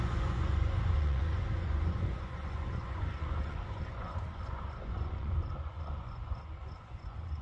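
Freight train's low rumble fading away as it pulls off into the distance.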